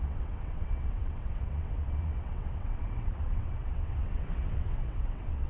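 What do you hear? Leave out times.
Wind rumbling on the microphone, a steady low buffeting with an uneven loudness, while a faint high tone comes and goes in short repeated dashes.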